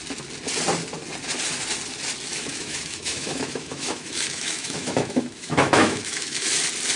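Clear plastic packaging bag and tissue paper crinkling and rustling as a wrapped item is lifted out and handled, with louder bursts of crinkling about half a second in and around five and a half seconds in.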